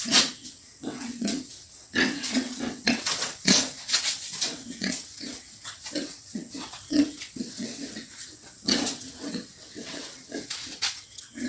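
Several pigs grunting, many short grunts in quick, irregular succession.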